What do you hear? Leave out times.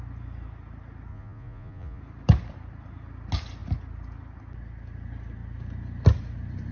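A soccer ball kicked again and again: a series of about eight sharp thuds of foot on ball and of the ball striking the rebounder net and its frame.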